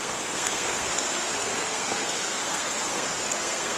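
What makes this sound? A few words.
river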